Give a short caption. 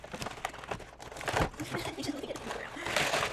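Stiff clear plastic clamshell packaging being cut with scissors and pried apart.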